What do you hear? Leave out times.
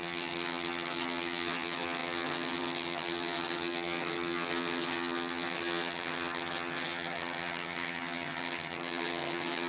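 Racing kart engines heard from trackside, their steady buzzing notes swelling and fading as karts pass in turn.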